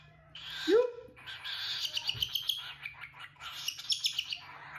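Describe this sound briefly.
Cockatiel giving repeated raspy begging calls while being hand-fed.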